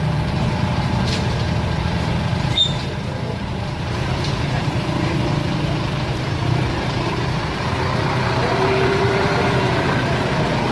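Street traffic noise, with a vehicle engine running steadily nearby as a low rumble, and a single sharp click about two and a half seconds in.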